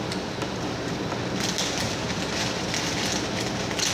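Food wrapper paper crinkling and crackling as it is handled, in quick irregular clicks that thicken from under halfway in, over a steady low room hum.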